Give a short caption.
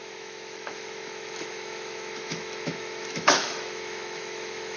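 Nails being driven into wooden siding boards.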